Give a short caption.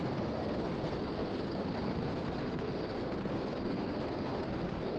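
Car driving at a steady speed: an even rushing of tyre and wind noise that holds unchanged throughout.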